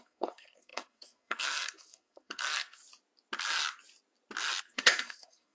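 Tape runner laying adhesive on card stock: four rasping strokes about a second apart, with small clicks of paper handling and a sharp click near the end.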